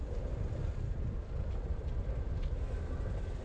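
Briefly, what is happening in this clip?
Steady low rumble of wind on the microphone and bicycle tyres rolling over a smooth path as the bike rides along.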